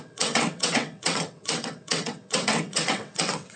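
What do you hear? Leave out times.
Synchronome electromechanical bell sequencer stepping: each relay pulse to its coil snaps the mechanism forward with a sharp mechanical clack.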